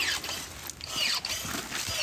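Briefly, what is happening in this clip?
Footsteps and brush scraping through dry leaf litter and undergrowth on a hillside.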